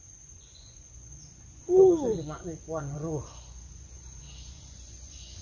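A steady, high-pitched insect drone runs throughout, with a man's voice briefly breaking in about two seconds in.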